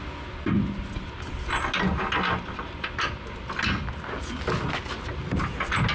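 Irregular clicks and knocks of metal parts and tools being handled under a pickup truck while a new rack and pinion is fitted to the frame.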